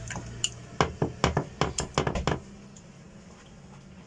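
Kitchen tongs clicking and clinking against a plastic bowl and a glass baking dish while pieces of marinated chicken breast are lifted and laid in: a quick run of about a dozen sharp clicks, which stops about two and a half seconds in.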